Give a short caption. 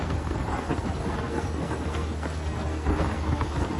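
Small aluminium tinny under way on choppy water, its outboard motor running as a steady low hum under heavy wind noise on the microphone and the hiss and slap of water against the hull.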